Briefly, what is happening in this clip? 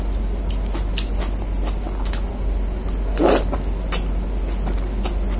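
Close-up chewing of a crisp raw vegetable salad: scattered sharp crunches and clicks.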